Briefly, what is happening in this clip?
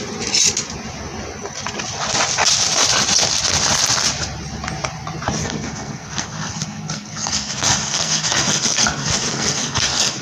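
Plastic wrapping and bubble wrap crinkling and rustling in irregular bursts as they are handled and pulled off a parcel by hand.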